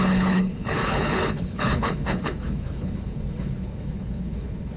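Subway train cabin noise on Seoul Metro Line 1: a steady low rumble from the running train. A short low hum sounds in the first second or so, with some rustling and scraping in the first two seconds.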